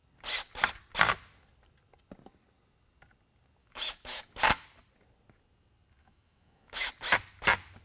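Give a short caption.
Cordless drill-driver screwing the spotlight's lighthead housing back together.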